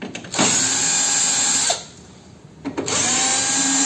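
Electric screwdriver running twice, about a second and a half each time, backing screws out of a photocopier's panels; the motor's whine rises as it spins up at the start of the second run. A few light clicks come just before the first run.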